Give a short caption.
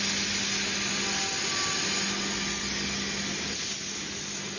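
Horizontal panel drilling machine running a drilling cycle on a cabinet board edge.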